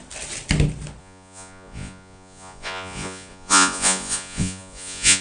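Light handling sounds of a paper pattern and fabric being moved on a work table: a soft knock about half a second in, faint rustling, then a few sharp clicks and taps near the end.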